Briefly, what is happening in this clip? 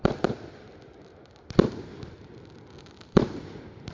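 A 36-shot consumer firework cake (the "Spider Man" cake) firing its shots one after another.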